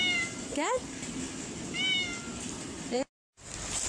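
Cats meowing: four short meows about a second apart, the second one loud and sharply rising in pitch.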